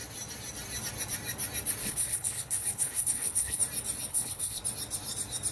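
Electric nail drill (e-file) running at speed, its bit grinding against an acrylic nail to shape it: a high-pitched whine with a fast, even pulsing as the bit works over the nail.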